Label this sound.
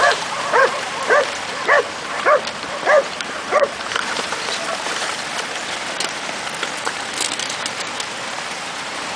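dog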